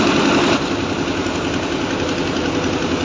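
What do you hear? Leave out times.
Heavy diesel engine running steadily with a rapid knocking beat.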